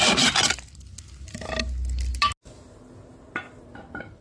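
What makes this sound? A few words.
rasping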